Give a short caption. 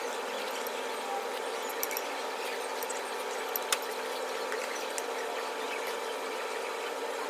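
A metal spoon clinking and scraping against a ceramic plate as the last rice is scooped up: a handful of sharp, separate clicks over a faint steady hum.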